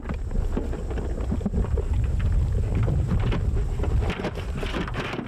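Wind buffeting the microphone in a steady low rumble, with scattered close rustles and clicks and a brief hiss about four and a half seconds in.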